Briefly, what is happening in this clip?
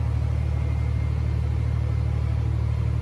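A steady, loud low drone from an idling engine or similar motor, unchanging throughout, with faint voices in the background.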